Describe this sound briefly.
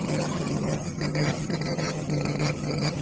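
Turbocharged Mazda RX-7 (FC) rotary engine running at a choppy, lumpy idle as the car rolls slowly, its pitch wavering up and down.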